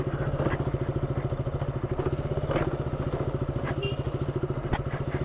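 KTM Duke 200's single-cylinder engine running at low, steady revs with an even low pulse as the bike rolls down a rough dirt track. There is a sharp knock a little after four and a half seconds in.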